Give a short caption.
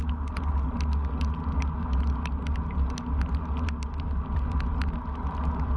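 Heavy wind rumble on an exposed action-camera microphone moving through heavy rain, with a steady hiss and a dense scatter of sharp taps from raindrops hitting the camera housing. A steady tone runs underneath.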